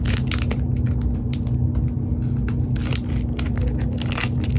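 A Topps Chrome trading-card pack wrapper being torn open by hand: a run of crackly crinkles and small rips, with a louder tear near the end.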